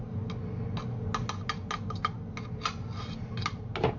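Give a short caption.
A metal spoon clinking and scraping against a baking powder can and a bowl as baking powder is scooped and measured: a scattered series of sharp clicks and taps over a steady low hum.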